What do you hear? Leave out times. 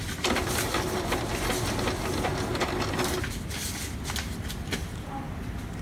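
Epson M200 inkjet printer running a print head cleaning cycle to clear clogged nozzles.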